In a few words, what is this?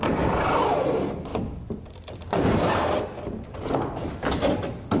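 knife cutting fabric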